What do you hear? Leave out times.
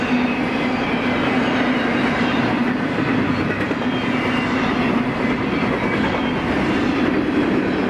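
Freight train cars rolling past close by: a steady loud rumble of steel wheels on rail with repeated wheel clicks.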